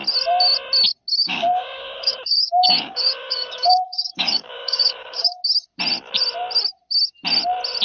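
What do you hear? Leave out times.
Bird-call recording of greater painted-snipe (nhát hoa) and chàng nghịch calls mixed together.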